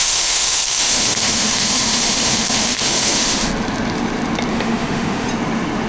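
Plant-based burger patties sizzling in hot oil in a frying pan, a dense hiss with crackling pops. About three and a half seconds in, the sizzle cuts off and a steady low hum with a few light clicks remains.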